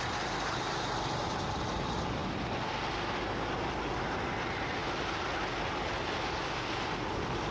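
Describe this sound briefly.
Go-kart engine running hard during a race, its tone wavering slightly up and down, under a steady rush of noise.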